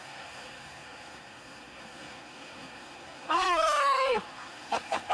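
Wind buffeting the microphone over the rush of surf. About three seconds in comes a loud, drawn-out shout of "Oh!" that falls in pitch as the towed banana boat capsizes, followed near the end by a quick run of short, loud vocal bursts.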